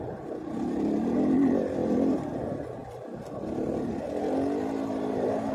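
2018 KTM 500 EXC's single-cylinder four-stroke engine under a rider on the trail, its pitch rising and falling as the throttle is worked. It eases off briefly about two and a half seconds in before picking up again.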